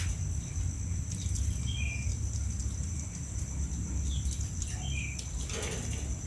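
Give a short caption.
A mongoose chewing and lapping at fried tofu.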